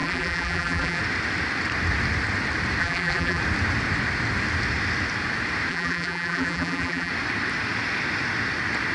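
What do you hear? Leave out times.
Steady wind noise and hiss on an outdoor microphone, with low rumbling gusts swelling and easing.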